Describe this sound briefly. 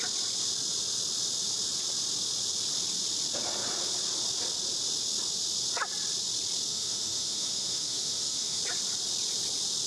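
A loud, steady insect chorus of chirring, with a few short sharp sounds over it now and then.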